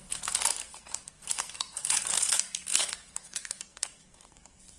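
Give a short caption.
Crinkling plastic.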